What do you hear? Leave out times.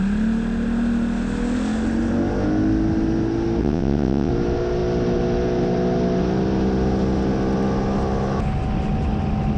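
Bass boat's outboard motor running under way.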